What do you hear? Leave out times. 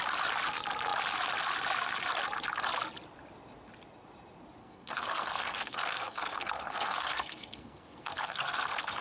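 Floodwater rushing and swirling close to the microphone. It comes in loud stretches.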